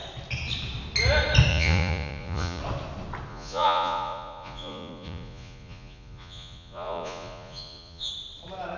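Players' voices echoing in a large hall, with low thuds of footsteps on a wooden badminton court, heaviest about a second in.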